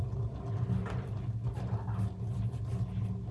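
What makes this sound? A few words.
engine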